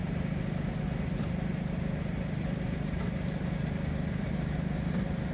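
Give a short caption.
Sealcoat spray rig's engine-driven pump running steadily, a constant drone.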